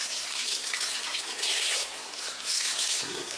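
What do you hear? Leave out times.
Water splashing, trickling and dripping in irregular bursts.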